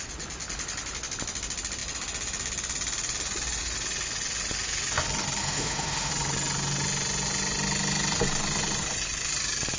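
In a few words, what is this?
electric motor model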